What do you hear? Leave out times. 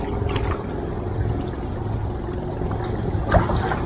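Steady low rumble of wind and sea water with a faint steady hum, broken by a few faint knocks.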